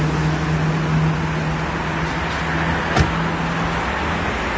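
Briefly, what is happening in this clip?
Steady vehicle running noise: a low engine hum over a broad rumble.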